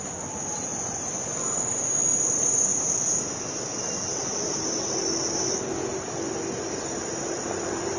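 Chorus of cicadas singing, a steady, loud, high-pitched drone, its pitch shifting slightly about three seconds in.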